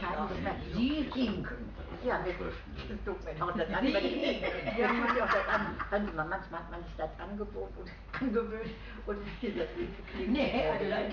haan, cafe karnstedt, konversationen - haan, cafe karnstedt, konversationen 02
gespräche unter älteren menschen im cafe karnstedt, nachmittags
soundmap nrw:
social ambiences, topographic fieldrecordings, listen to the people